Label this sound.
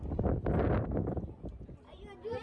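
wind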